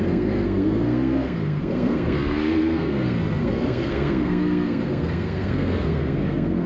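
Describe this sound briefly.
Motocross bike engine revving hard and backing off over and over.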